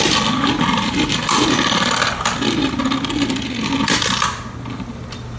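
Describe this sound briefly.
Two Beyblade Burst spinning tops whirring around inside a bowl and clacking sharply against each other a dozen or so times as they collide.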